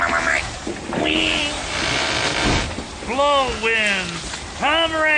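Staged storm noise: a steady rush of wind and rain on the street set, with short vocal cries over it that arch up and fall in pitch, the loudest two in the second half.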